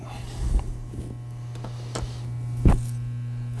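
Steady low electrical mains hum, with a few faint clicks and one sharper knock just before three seconds in, from the small metal bracket and microswitch being lifted out of the jukebox mechanism.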